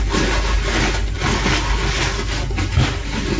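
Paper towel rubbing over a pistol's metal slide and frame as it is wiped down: faint rustling with a few small handling clicks and a soft knock about three seconds in.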